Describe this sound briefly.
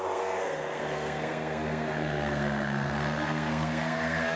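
Paramotor engine and propeller running, a steady drone whose pitch rises and falls as the throttle and speed change.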